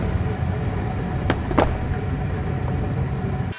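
A low steady rumble with two sharp knocks about a second and a half and one and a half seconds in. Near the end it gives way abruptly to a DeWalt angle grinder whining as it cuts into metal.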